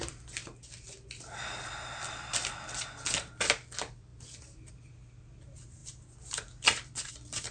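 A deck of tarot cards shuffled by hand: a string of sharp card snaps and clicks, a longer soft rustle about a second in, a quieter lull past the middle, and more snaps near the end.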